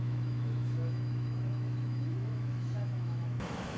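Steady low hum of a swimming pool's plant-room machinery running at full, with faint voices over it. Near the end it cuts suddenly to a louder, even rushing machinery noise.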